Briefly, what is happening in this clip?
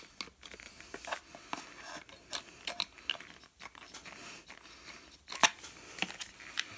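Irregular plastic clicks and scraping from a flat-blade screwdriver prying the trim cover and its clips off a Toyota Yaris steering wheel's metal frame, with a few louder sharp clicks among them.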